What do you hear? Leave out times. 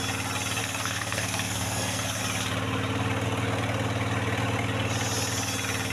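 Engine-driven circular saw of a mobile sawmill running steadily while ripping mahogany into rafters.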